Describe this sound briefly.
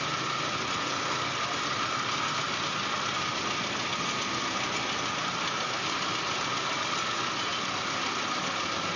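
Belt-driven wire-working machine running steadily: an electric motor turning pulleys and a spinning shaft that the cage wire is fed through, giving a constant hum and whir.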